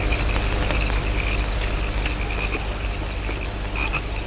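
Night chorus of frogs, a faint steady pulsing chirp at one high pitch, over the constant low hum and hiss of an old film soundtrack.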